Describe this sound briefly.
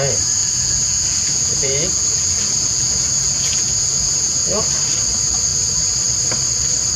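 Steady, high-pitched drone of forest insects, holding two even pitches throughout.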